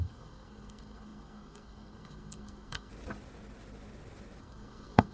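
Small clicks and taps from handling gel pens and a book: a soft thud early on, three light clicks around the middle, and one sharp, louder click near the end. A faint steady hum runs underneath.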